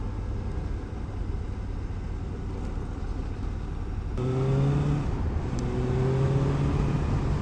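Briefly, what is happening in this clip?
2015 Suzuki GSX-S750's inline-four engine, intake silencer removed, under way on the road: the engine note climbs in several rising pulls as it accelerates and holds steady between them, over a constant rumble of wind and road noise.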